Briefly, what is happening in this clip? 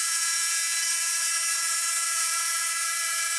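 The Weedinator autonomous electric tractor and its onboard Honda generator, heard fast-forwarded: a high, steady buzzing whine that slowly fades as the machine drives away.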